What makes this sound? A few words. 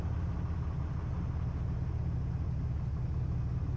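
diesel engine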